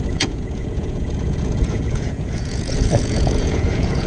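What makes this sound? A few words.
fishing reel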